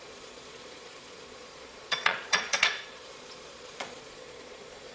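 Chopped bacon, chorizo and vegetables sizzling steadily in a metal stockpot. About two seconds in, a quick run of four or five sharp knocks from stirring against the pot, and one more click a little later.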